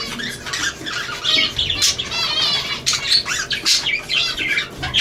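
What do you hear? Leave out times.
Several budgerigars chattering and warbling, broken up by frequent sharp, high squawking calls.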